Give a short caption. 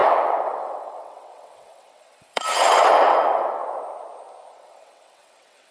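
Six single pistol shots fired slowly and deliberately, unevenly spaced, with the longest pause between the third and fourth.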